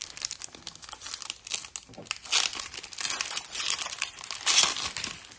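Foil trading-card pack wrapper being torn open and crinkled by hand: a run of crackling, with louder bursts about two seconds in and again near the end.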